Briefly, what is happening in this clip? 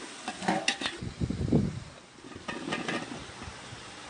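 Metal ladle stirring and scraping in a large aluminium pot of vegetables frying over the fire, with clinks and knocks against the pot and a light sizzle.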